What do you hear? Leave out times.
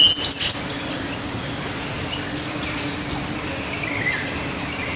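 Birds chirping in clusters of short, high calls that slide sharply downward, with pauses between them, over a faint steady hum.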